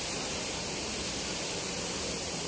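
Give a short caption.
Steady, unbroken hiss of rushing water, even and unchanging throughout.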